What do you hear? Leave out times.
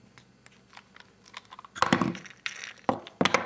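Scattered clicks and knocks of a small metal nut driver and wooden parts being handled while a wooden wheel is screwed onto a wooden toy cannon's axle.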